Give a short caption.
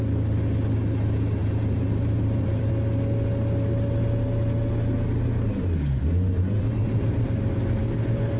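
Sherp amphibious ATV's diesel engine running steadily.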